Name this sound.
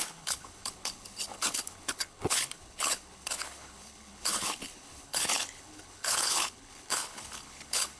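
rocks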